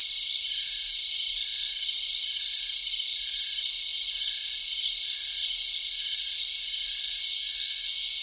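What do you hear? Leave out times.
Night insect chorus: a steady high-pitched trilling drone.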